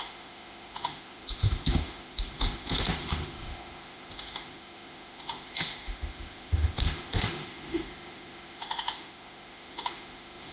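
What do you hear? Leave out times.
Irregular clicks and keystrokes from a computer mouse and keyboard, some single and some in quick runs of several.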